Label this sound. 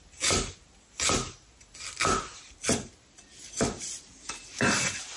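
cleaver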